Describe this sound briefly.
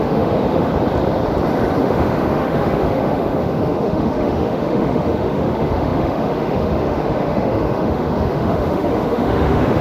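Ocean surf breaking and washing up a sandy beach.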